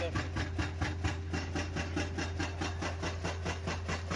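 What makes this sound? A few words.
knocking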